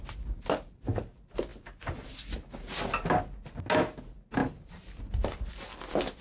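Irregular knocks and clicks, about two a second, from someone moving about a kitchen and handling a bag and cabinets, with a short rustle in the middle and the loudest knock about three and a half seconds in.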